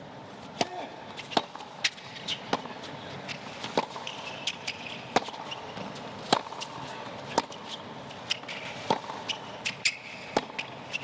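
Tennis rally on a hard court: sharp, irregularly spaced pops of the ball struck by rackets and bouncing on the court, over a steady low stadium background.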